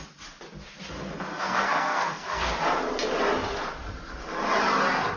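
Pencil being drawn along the rim of an inset sink, tracing its outline onto masking tape on the worktop: a steady rubbing scrape that builds about a second in and swells again near the end.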